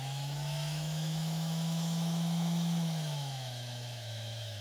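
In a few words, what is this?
electric motor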